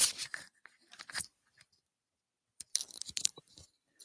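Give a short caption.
Handling noise on a video-call microphone as wired earbuds with an inline mic are fitted.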